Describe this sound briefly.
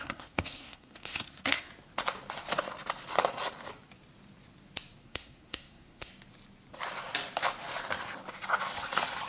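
Cardboard retail box and its packaging being handled and opened by hand: an irregular run of rustles, scrapes, crinkles and sharp taps as the box, inner tray and paper inserts are moved about.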